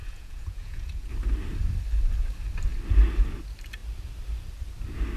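Water sloshing and splashing around a motorcycle in a flooded ditch, over a steady low rumble, with short swells about one and a half, three and five seconds in.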